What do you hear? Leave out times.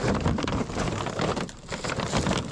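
Plastic trash bags rustling and crinkling as gloved hands rummage through them, with irregular crackles and bumps all through.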